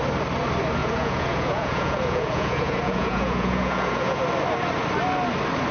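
Noise at a fire scene: a heavy vehicle's engine running under a loud, steady rushing hiss, with distant voices shouting.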